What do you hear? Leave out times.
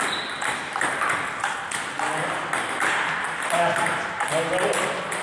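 Table tennis balls clicking on paddles and tables in rallies, many quick hits in irregular succession, with voices in the background.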